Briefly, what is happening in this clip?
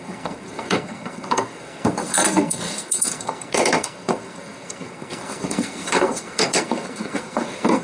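Irregular sharp wooden knocks and clicks, about a dozen, as hands work at the caned seat frame inside a wooden canoe.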